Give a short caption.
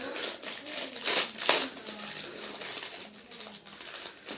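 Plastic packaging crinkling as it is opened by hand.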